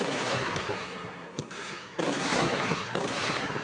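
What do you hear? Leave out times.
Aerial fireworks shells bursting in a professional display, a dense run of rapid bangs and crackling.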